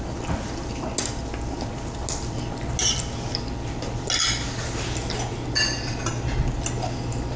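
Forks clicking and scraping on plates and the mouth sounds of chewing: scattered short clicks over a steady low hum.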